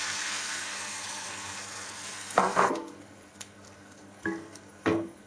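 Beaten egg and coriander mixture poured into hot oil in a nonstick frying pan: a loud, steady sizzle that cuts off suddenly about three seconds in, around a sharp knock. Two more short knocks follow near the end.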